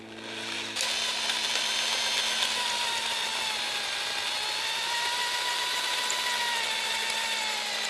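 Right-angle electric drill starting about half a second in and running steadily under load, its whine wavering slightly in pitch, as it drills out a broken exhaust manifold stud in an LS cylinder head through a guide bushing. It stops abruptly at the end.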